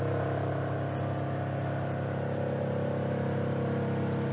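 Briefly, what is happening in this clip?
2005 Vermeer BC1000XL wood chipper's Cummins 3.3-litre four-cylinder turbo diesel running loudly.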